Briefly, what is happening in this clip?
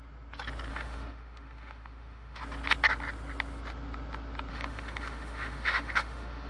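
A cat meowing in short, high calls.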